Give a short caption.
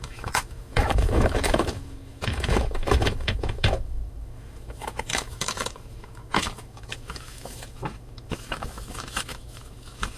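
Clear plastic stamp-set cases being handled and lifted off a wooden desk: scattered sharp plastic clicks and knocks.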